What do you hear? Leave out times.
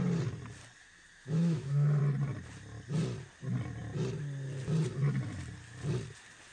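African lion roaring.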